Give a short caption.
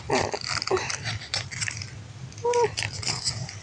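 Small cardboard toy boxes and plastic toy pieces handled close to the microphone: scattered clicks, taps and light crackles.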